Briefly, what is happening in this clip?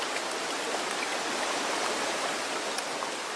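Steady rushing of running water like a stream.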